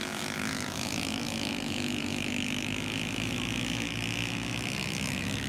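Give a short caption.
Several dirt-oval racing go-kart engines running at full race pace.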